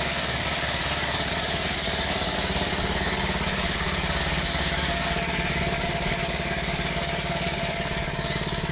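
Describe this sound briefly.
1967 Aermacchi Harley-Davidson Sprint SS 250's single-cylinder four-stroke engine, bored out to take a 74 mm piston, idling steadily.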